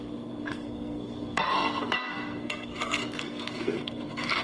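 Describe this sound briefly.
Dishes and cutlery clinking: a kitchen knife and a metal serving spatula knocking and scraping against a ceramic platter.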